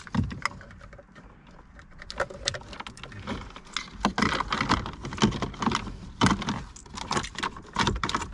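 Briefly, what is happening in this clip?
Plastic wiring-harness plugs and cables clicking and rattling as connectors are pushed into the back of a car radio head unit and the wires are handled.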